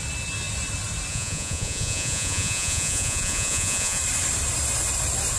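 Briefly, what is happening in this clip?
Jet engines of an Airbus A320 airliner running as it rolls past on the runway: steady high whine over a low rumble, growing steadily louder.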